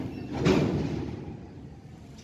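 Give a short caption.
Freight train's open box wagons rolling past.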